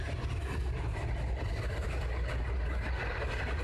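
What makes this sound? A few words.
freight train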